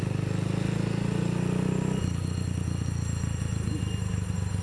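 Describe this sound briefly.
Keeway CR152 motorcycle's single-cylinder engine running under way, heard from the bike-mounted camera. Its note rises and drops several times with throttle and gear changes.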